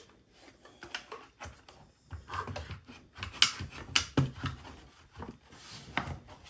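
Wires being fed by hand back through a plastic Bluetooth speaker enclosure: irregular rustling, scraping and light clicks of cable and plastic, with a few sharper clicks about halfway through.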